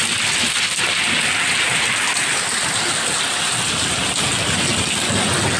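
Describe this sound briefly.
Steady rain falling on a paved courtyard and rooftops, with low rumbles that swell and fade several times.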